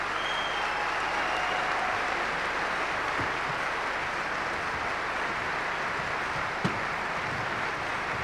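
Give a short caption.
Audience applauding steadily.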